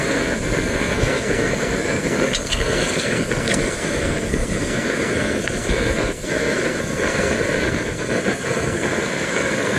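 Portable gas canister stove burning steadily under a metal mug of water coming to the boil, with a few light clicks and knocks as the mug is handled.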